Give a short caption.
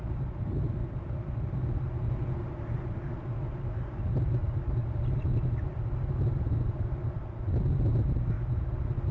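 Steady low rumble of wind buffeting an outdoor camera microphone, swelling and easing.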